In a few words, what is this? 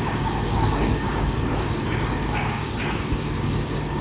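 insects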